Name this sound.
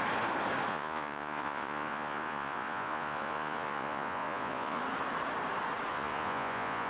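jet airliner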